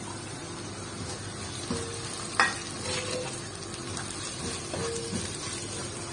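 Shallots, curry leaves and chilli powder frying faintly in oil in an iron pan, kept on a low flame. From about one and a half seconds in, a metal spoon stirs and scrapes the mixture around the pan, with a knock on the pan near the middle and a few short squeaky scrapes.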